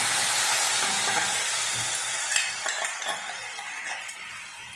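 Water poured into a hot wok sizzling over the crushed coconut and spice mixture while a steel spoon stirs it. The hiss dies away gradually over the last seconds, with the spoon clinking against the pan about two and a half seconds in.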